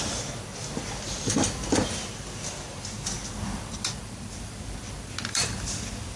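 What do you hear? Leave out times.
Scattered clicks and knocks from a Sekai HFN-1050 10-inch high-velocity desk fan being handled by its plastic motor housing and wire grille.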